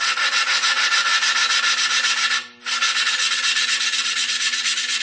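Valve face and seat of a Briggs & Stratton 11 hp engine grinding against each other through gritty valve grinding compound as a suction-cup lapping stick spins the valve back and forth: a loud, fast-fluctuating rasp. This is a valve job, lapping the valve into its seat. The rasp breaks off briefly just before halfway, when the stick is lifted, then starts again.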